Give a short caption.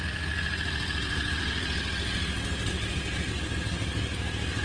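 Golf cart's swapped-in Predator gas engine idling steadily.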